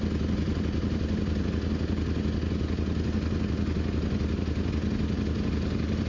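Several sport motorcycle engines idling at a standstill, a steady low drone with no revving.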